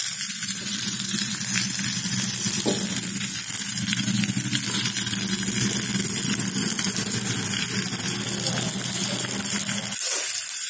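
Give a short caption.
Seeds crackling in hot oil in a small steel pot.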